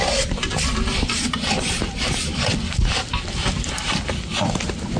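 Hollow concrete blocks being scraped and knocked as they are set in place, with two dull thumps, the louder one about three seconds in.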